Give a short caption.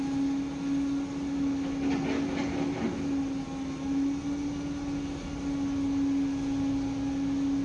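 Heavy diesel machinery running steadily: a concrete mixer truck with its drum turning to discharge down the chute, and a tracked excavator working beside it, together giving a steady droning hum.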